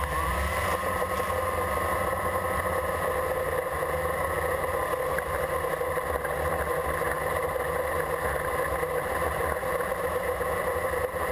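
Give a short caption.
Quadcopter's electric motors and propellers, heard from a camera mounted on the craft: a loud, steady buzz of several pitches.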